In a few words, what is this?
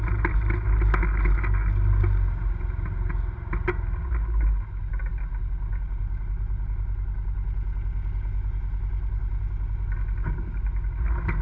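UTV engine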